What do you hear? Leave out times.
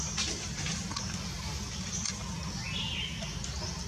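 Dry leaves crackling and ticking as macaques handle and move through them.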